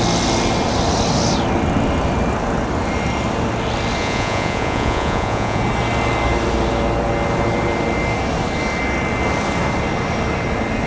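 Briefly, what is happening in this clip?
Boeing 787-9 jet engines on a landing, a steady roar with a thin high whine.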